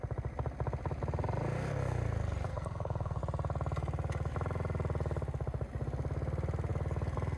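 Motorcycle engine running at a steady, rapid beat of firing pulses.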